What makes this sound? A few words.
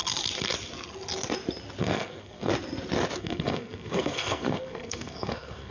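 cracker chewing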